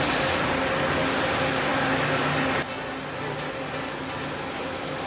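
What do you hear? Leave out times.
A parked coach bus running with a steady hum.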